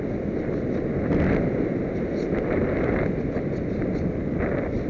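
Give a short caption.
Steady wind rushing over the microphone of a camera mounted on a Multiplex Solius RC glider in low flight.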